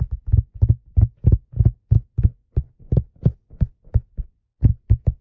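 Fingertips tapping on a black leather fedora close to the microphone: a quick, uneven run of dull taps, about three to four a second, with a brief pause near the end.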